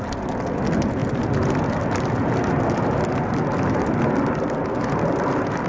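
Jet roar from the Red Arrows' BAE Hawk T1 trainers and their Adour turbofans as they fly away from the display line, a steady rumble that grows a little louder about half a second in.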